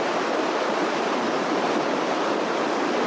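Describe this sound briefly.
Steady rush of flowing water, even and unbroken.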